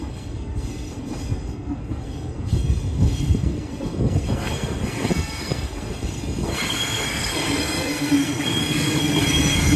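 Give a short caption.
A Sydney Trains Waratah double-deck electric train passes.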